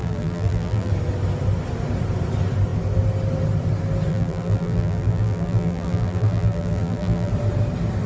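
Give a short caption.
Onboard running noise of a Bombardier Innovia APM 100 rubber-tyred people mover: a steady low rumble of the tyres on the guideway.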